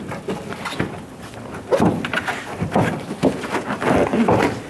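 Plastic front bumper cover of a Honda Odyssey being worked free of its mounting clips under the headlight: a handful of short, irregular clicks and knocks, starting about two seconds in.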